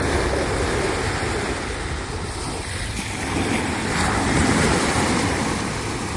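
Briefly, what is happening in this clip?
Small sea waves breaking and washing up a sandy beach.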